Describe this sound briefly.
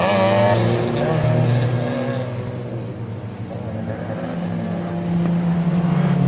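Race car engines running, the engine note rising and falling in pitch.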